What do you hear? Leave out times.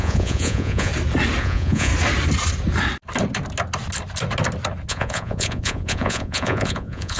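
Ratchet wrench clicking in short strokes while suspension bushing bolts are tightened.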